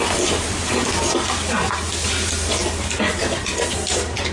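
Spoons scraping and tapping in yogurt cups, with many short irregular clicks, alongside chewing of the yogurt's crunchy cereal topping.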